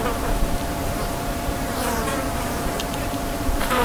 neoscenes: flies on a dead rattlesnake